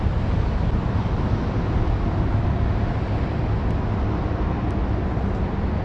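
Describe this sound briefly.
Steady low rumble of road traffic, unchanging in level.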